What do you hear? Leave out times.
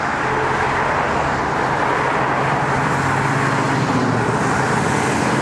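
Cars in a convoy driving, with road noise and engines rising and falling in pitch as they are revved.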